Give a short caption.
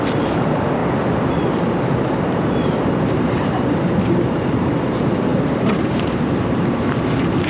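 A wooden bookshelf being handled out of a metal dumpster.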